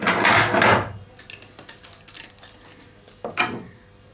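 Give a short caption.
Wooden boards being handled against a plywood corner clamp jig on a saw table.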